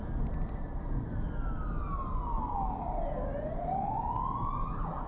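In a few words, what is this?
ambulance siren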